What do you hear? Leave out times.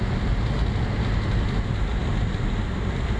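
Car engine with tyre and wind noise, heard inside the cabin while the car accelerates.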